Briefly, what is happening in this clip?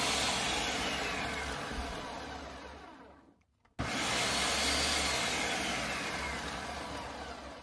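Food processor whirring in repeated pulses as it chops a dry mix of raw walnuts, cashews and flour into crumbles.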